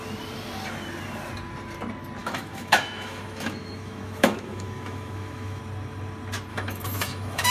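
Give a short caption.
Horizon BQ-270 one-clamp hotmelt perfect binder running through its binding cycles.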